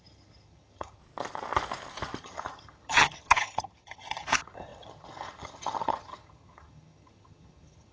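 Close rustling, scraping and crackling handling noise on the GoPro as it is touched and adjusted, with several sharp knocks between about three and four and a half seconds in.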